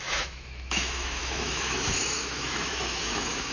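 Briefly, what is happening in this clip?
Hose-end foam sprayer on a garden hose spraying foaming coil cleaner onto an air-conditioner condenser coil.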